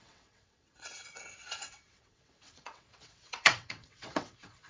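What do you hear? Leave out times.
Sharp metallic clinks and knocks from hand tools and the belt tensioner as a serpentine belt is worked off a car engine's pulleys.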